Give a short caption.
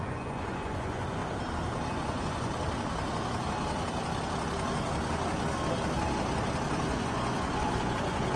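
Steady street traffic noise with a large vehicle's engine idling, such as a city bus at a stop.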